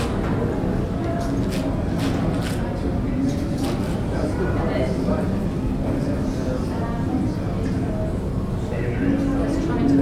neoscenes: Auckland Intl Airport Gate 1